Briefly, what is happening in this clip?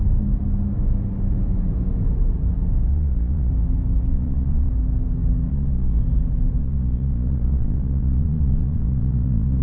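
Renault Clio Symbol's engine running steadily under way, with tyre and road rumble, heard from inside the cabin.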